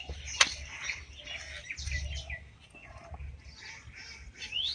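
Small birds chirping in short calls, one rising call near the end, with a sharp click about half a second in.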